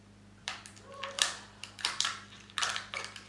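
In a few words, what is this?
foil wrapper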